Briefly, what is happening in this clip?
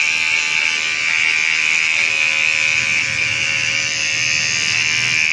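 Electric hair clipper buzzing steadily as it trims hair at the nape.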